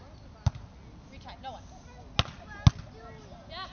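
Beach volleyball being played: three sharp slaps of hands and forearms on the ball. One comes about a second in, then two close together near the end, about half a second apart, the last the loudest. Faint players' voices call in between.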